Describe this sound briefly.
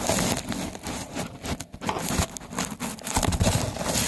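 Handling noise from the phone that is recording.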